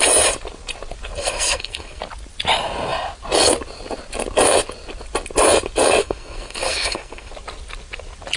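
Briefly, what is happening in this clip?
Close-miked eating: sharp crunching bites and chewing, coming at irregular intervals, sometimes several in quick succession.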